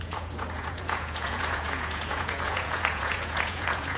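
Ringside audience applauding, the clapping swelling about a second in and holding, over a low steady hum.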